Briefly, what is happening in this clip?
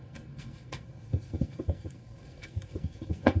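A rolling pin knocking and rolling on a round board as chapati dough is rolled out: a run of irregular light knocks.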